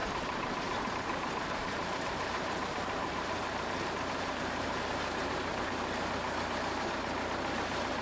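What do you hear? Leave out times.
A motor running steadily with an even, unbroken hum and no distinct knocks or changes in speed.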